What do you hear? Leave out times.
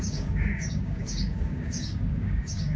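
Indian robin nestlings cheeping in the nest.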